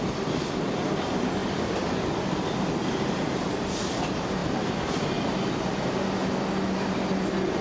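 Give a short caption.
New York City Subway train running along the platform: a loud, steady rumble of steel wheels on rail with a low, steady motor hum and a few sharp clicks.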